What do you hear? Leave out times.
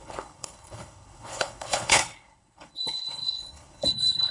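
Waring Pro WWM450PC waffle maker's done signal.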